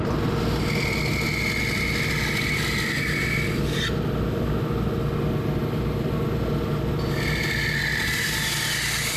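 Power saw running steadily, with two stretches of a higher cutting tone as the blade goes through wood for the 45-degree cuts.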